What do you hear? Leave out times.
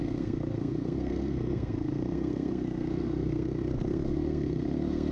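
Off-road vehicle engine running steadily under load, its pitch shifting slightly now and then, with clatter and scraping mixed in.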